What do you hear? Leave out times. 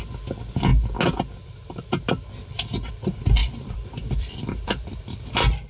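Screwdriver turning and clicking on the centre screw of a top-loading washing machine's plastic pulsator as the wheel is tightened down: irregular metal clicks and knocks, with a steady low rumble underneath.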